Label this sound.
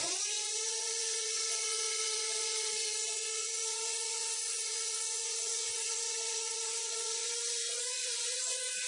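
bone saw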